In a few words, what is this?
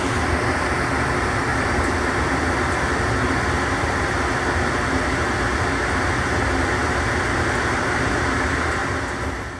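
people mover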